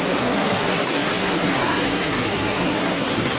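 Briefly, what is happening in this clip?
Ocean surf breaking and washing up a sandy beach: a steady rush of waves that swells a little now and then as a wave breaks.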